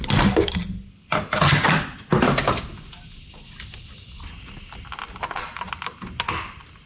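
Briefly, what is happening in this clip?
Scattered knocks, clicks and rattles of metal parts being handled in an engine bay as the camshaft thrust plate is worked out of the back of a Honda R18 cylinder head.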